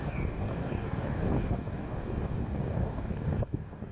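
Wind buffeting the microphone of a moving motorbike, a gusty low rumble over the sound of road traffic.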